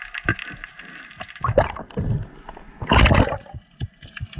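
Underwater sound in a shallow rocky reef: a fine crackle of faint clicks, with a short, loud gurgling rush of water or bubbles about three seconds in.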